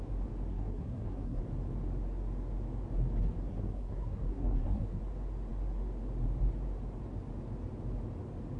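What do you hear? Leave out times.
A car driving, heard from a dash cam inside the cabin: a steady low rumble of tyres and engine.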